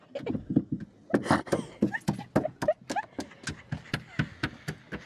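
A fast, irregular run of sharp knocks and taps, several a second, mixed with short bursts of laughter.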